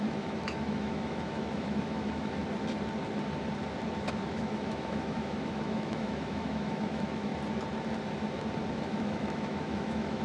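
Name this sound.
torch; rolling mill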